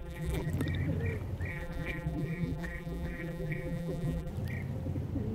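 A bird calling in a run of about nine short, repeated notes, two or three a second, stopping about four and a half seconds in, over a faint low steady hum.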